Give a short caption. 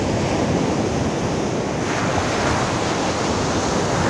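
Sea surf breaking and washing up a sandy beach.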